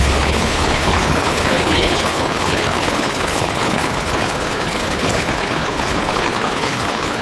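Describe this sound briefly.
Steady rain falling on a wet paved street.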